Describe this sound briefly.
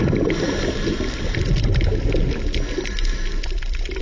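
Muffled underwater noise heard through a camera's waterproof housing.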